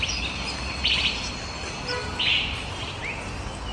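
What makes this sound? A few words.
bird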